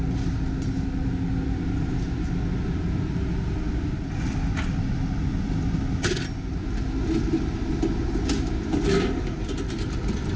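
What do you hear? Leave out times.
Steady low rumble of a warship's deck at sea, with a faint constant hum.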